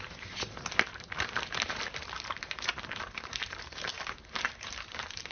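Zip-top plastic bag crinkling and crackling irregularly as hands squeeze and knead it to mix chicken pieces with marinade inside.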